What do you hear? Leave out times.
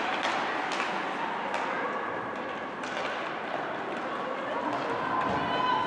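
Ice hockey in play in an echoing indoor rink: sticks and puck clacking, with heavy thuds of bodies and puck against the boards scattered through, over shouts from players and spectators.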